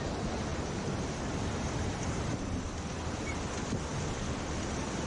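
Steady rush of whitewater rapids churning around an inflatable raft.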